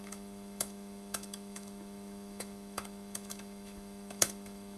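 A few scattered key presses on a computer keyboard, one at a time with gaps between, the loudest near the end, over a steady low electrical hum.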